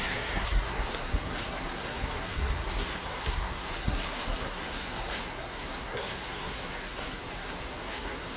U, Mannheim - Kasimir Malewitsch walk, eight red rectangles
lunch break, no problem